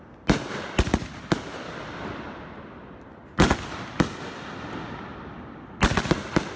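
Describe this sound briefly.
Firework cake firing aerial shots that burst overhead.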